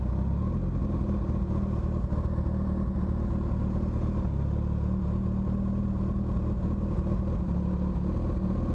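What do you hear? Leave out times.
Motorcycle engine running steadily at low revs while riding slowly, its pitch holding fairly even.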